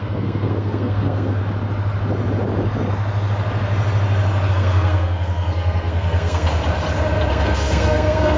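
EMD SD40 diesel locomotive's V16 two-stroke engine running with a steady low drone, growing louder as the locomotive approaches hauling hopper cars. From about five and a half seconds in, high wheel squeal joins it, and clicks from the rails build as it comes near.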